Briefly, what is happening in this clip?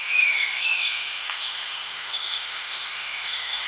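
Jungle ambience: birds calling in short gliding calls over a steady high drone.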